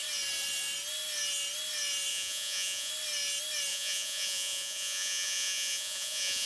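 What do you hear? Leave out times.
Bandsaw ripping a laminated wooden paddle blank.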